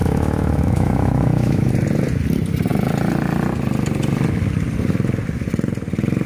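Trail motorcycle engine running under throttle close by, with a dense low exhaust note; the revs ease off briefly a couple of times and pick up again.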